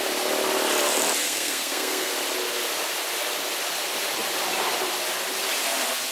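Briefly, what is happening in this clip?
Canal water rushing and churning past concrete bridge piers in a steady rush, with a faint hum underneath.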